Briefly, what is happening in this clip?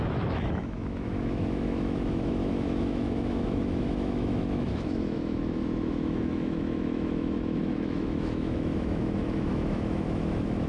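Yamaha WR250R's single-cylinder engine running at a steady cruising speed, heard from on board the bike.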